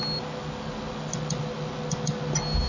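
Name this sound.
computer mouse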